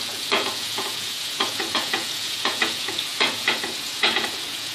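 Onion-tomato masala sizzling in oil in a frying pan while a wooden spatula stirs it. The spatula's strokes scrape and knock against the pan about twice a second, at an uneven rhythm, over a steady frying hiss.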